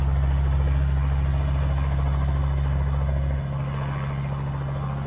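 Robinson R22 Beta helicopter running on the ground before takeoff. Its four-cylinder piston engine and turning rotor make a steady low drone, and the deepest rumble drops away abruptly a little past halfway.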